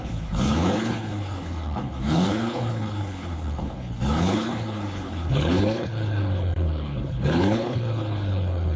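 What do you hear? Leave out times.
Mercedes-Benz C300 (W205) 2.0-litre turbocharged four-cylinder engine blipped repeatedly through an aftermarket RES exhaust, a deep note.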